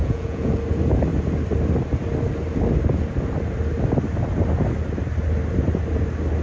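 Wind buffeting the microphone in uneven gusts over a boat's steady low engine hum.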